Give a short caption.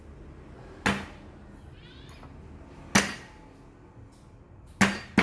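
Cleaver striking a thick wooden chopping block as garlic cloves are crushed.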